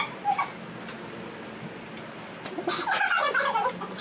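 Girls giggling: a short burst of laughter at the start, a lull, then louder, high-pitched giggling from about three seconds in.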